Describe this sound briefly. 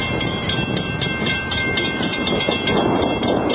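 A train rolling past with its wheels squealing in several high, steady tones over a rumble and quick rhythmic clicking.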